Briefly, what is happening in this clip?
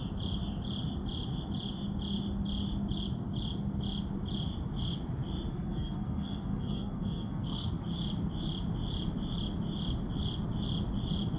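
Crickets chirping in a steady, evenly spaced rhythm that keeps on without a break, over a low steady background hum.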